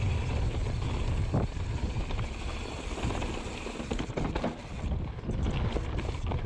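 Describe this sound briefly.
YT Jeffsy full-suspension mountain bike descending a dirt trail: tyres rolling over rough ground with frequent rattles and knocks from the bike over bumps, under a constant rumble of wind on the microphone.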